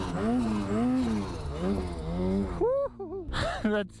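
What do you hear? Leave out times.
Turbocharged Lynx snowmobile engine running at high revs through deep snow.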